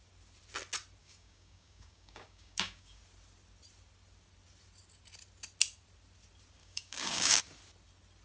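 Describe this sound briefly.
Scissors cutting through an old bed sheet along its elastic edge, in a string of separate, irregularly spaced snips with a few sharp blade clicks.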